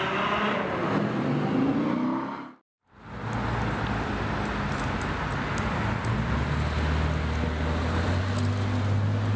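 Ferrari 812 Superfast's V12 pulling away, its note gliding up and down. After a brief cut, a classic Porsche 911's flat-six passes at low speed with a steady low drone that grows stronger in the second half.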